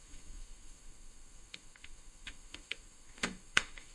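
A scattered series of sharp plastic clicks and taps, most of them in the second half and loudest about three and a half seconds in, as a flat-blade screwdriver pries up and snaps open the plastic cover on a roof-rack crossbar foot.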